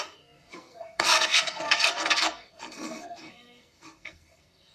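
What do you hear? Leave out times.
Metal spoon scraping and knocking against a frying pan while stirring thick, lumpy semolina dough as it cooks, in irregular strokes.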